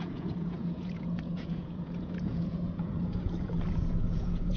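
A boat motor idling with a steady low hum, with light splashing and dripping of water at the hull side.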